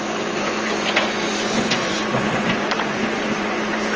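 New Holland backhoe loader's diesel engine running steadily as it moves dirt, with a few light knocks over the top.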